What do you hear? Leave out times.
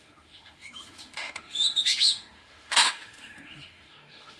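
Metal parts of a Suzuki Raider 150 motorcycle engine clinking as gears and transmission shafts are worked loose from the open crankcase and handled by hand.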